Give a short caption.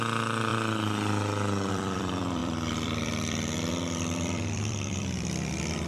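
Small Suzuki 4x4's engine revving up and down over and over as it labours up a steep, muddy off-road climb.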